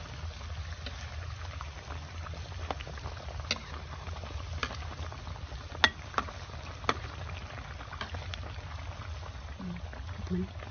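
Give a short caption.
Battered banana pieces deep-frying in a wok of hot oil: a steady sizzle, with sharp clicks of a metal ladle against the wok as the pieces are turned.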